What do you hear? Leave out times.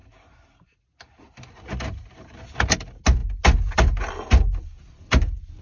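Plastic dash trim bezel of a Ford F-150 being pressed and knocked back onto its clips around the radio.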